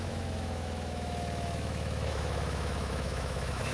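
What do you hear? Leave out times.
Onan B43G air-cooled opposed two-cylinder engine running.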